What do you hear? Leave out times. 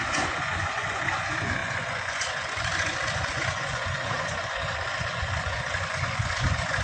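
Diesel tractor engine running steadily as it pulls a fertilizer-applying implement through dry soil.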